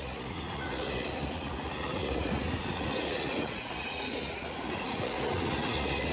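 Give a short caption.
Freight train's well cars rolling past close by.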